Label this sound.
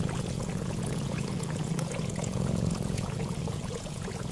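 water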